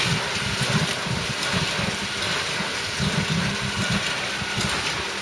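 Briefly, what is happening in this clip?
John Deere 2850 tractor's diesel engine running steadily as it pulls a John Deere 342A small square baler at work, with the baler's mechanism knocking and clattering. The sound fades gradually as the outfit moves away.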